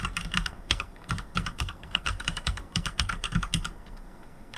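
Typing on a computer keyboard: a quick, uneven run of keystrokes that stops about four seconds in, followed by a single keystroke near the end.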